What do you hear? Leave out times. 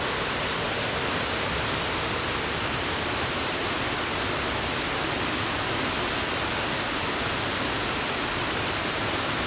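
Sahale Falls, a tall waterfall, pouring into its plunge pool: a loud, steady, unbroken rush of falling water.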